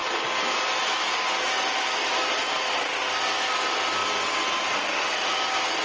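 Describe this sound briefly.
Liectroux LL-305 robot vacuum cleaner running steadily, its motor making a constant hiss with a few steady whining tones over it.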